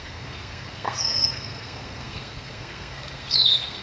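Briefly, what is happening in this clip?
A bird calling over and over.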